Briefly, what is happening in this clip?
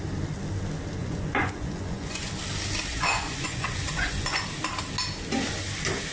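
A metal spoon stirring a dry vegetable stir-fry in a hot metal wok.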